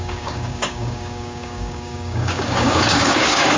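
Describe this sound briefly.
American Flyer 21927 Alco toy diesel locomotive running along its track, its electric motor and gears whirring over a steady hum with sharp clicks from the wheels.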